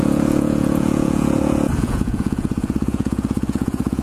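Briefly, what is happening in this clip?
Yamaha WR250 single-cylinder four-stroke dirt bike engine running at a steady cruise.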